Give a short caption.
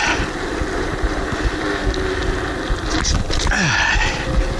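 Mountain bike in motion heard from the ride camera: steady tyre rumble and wind on the microphone.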